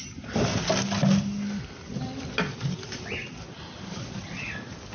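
Goats tearing and chewing sapodilla (chikoo) leaves: irregular rustling and crunching crackles, with a sharp snap about a second in.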